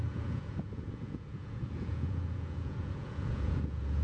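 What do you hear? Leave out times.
Hino 338 truck's diesel engine running and powering the hydraulics of a Pac-Mac KB20H knuckle-boom grapple while the boom and bucket are raised.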